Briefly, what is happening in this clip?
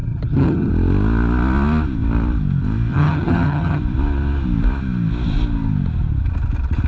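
Yamaha YZ250F four-stroke single-cylinder motocross engine, heard from on the bike, revving hard and easing off over and over.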